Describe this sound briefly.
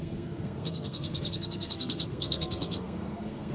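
A chorus of frogs croaking steadily.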